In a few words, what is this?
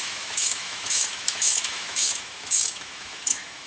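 ratchet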